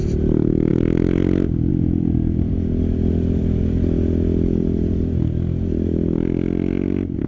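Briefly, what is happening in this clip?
Motorcycle engine running under way, heard from the bike itself.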